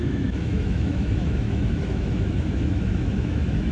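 Steady airliner cabin noise in flight: a constant low rush of the jet engines and airflow heard from inside the cabin. A faint high whine stops about half a second in.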